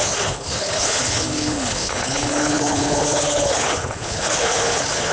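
V-tail quadcopter's electric motors and propellers whining in flight. The pitch dips, then climbs for about two seconds and drops away about three and a half seconds in, then swells briefly again as the motors speed up and slow while it manoeuvres.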